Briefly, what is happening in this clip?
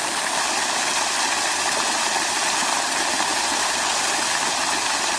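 Steady, unbroken rush of running water.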